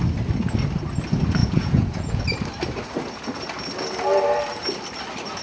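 Horse-drawn wagon passing on a dirt street: hooves clopping and wooden wheels rumbling, loudest in the first couple of seconds and then fading. A brief call sounds about four seconds in.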